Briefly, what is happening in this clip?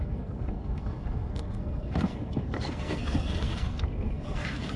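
Wind and water noise around a fishing kayak.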